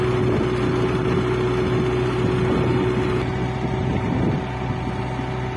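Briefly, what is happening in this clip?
Hanta F1740C mini asphalt finisher's engine running steadily under load while the paver lays asphalt.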